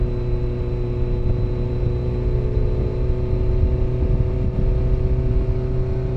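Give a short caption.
Honda CBR400RR (NC23) 400 cc inline-four motorcycle engine and exhaust running steadily at cruising speed, heard through a helmet camera's bare microphone with wind noise.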